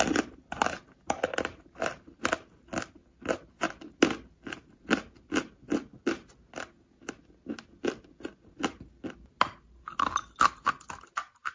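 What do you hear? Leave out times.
Close-miked chewing and crunching of lumps of chalk.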